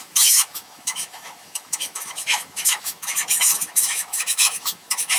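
Pen writing on paper: a run of short, faint scratching strokes as a word is written out by hand.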